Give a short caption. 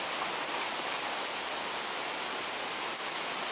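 Steady even hiss of woodland outdoor ambience.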